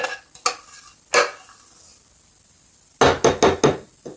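A ladle knocking against a saucepan while cream is scooped out: three separate knocks in the first second and a half, then a quick run of about six knocks near the end.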